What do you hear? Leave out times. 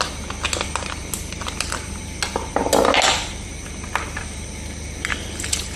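A plastic milk pouch being handled: scattered crinkles and light clicks.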